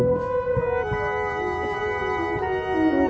neoscenes: Anzac Day Salvation Army Band
Sydney NSW, Australia